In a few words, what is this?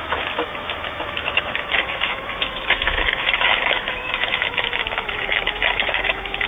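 handling noise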